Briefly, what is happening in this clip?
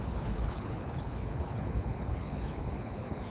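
Outdoor ambience.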